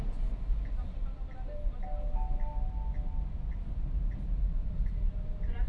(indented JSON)
{
  "title": "Burjasot, Valencia, España - Metro",
  "date": "2015-04-08 01:14:00",
  "description": "Metro en Burjassot. Luhd binaural + Roland",
  "latitude": "39.50",
  "longitude": "-0.40",
  "altitude": "32",
  "timezone": "Europe/Madrid"
}